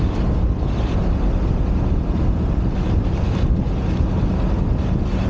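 Wind buffeting the microphone over the steady low rumble of a 1999 Ford F-250 pickup driving along a dirt road.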